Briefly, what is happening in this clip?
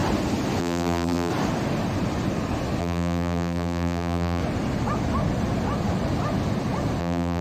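Ocean surf breaking and washing over and between shoreline rocks.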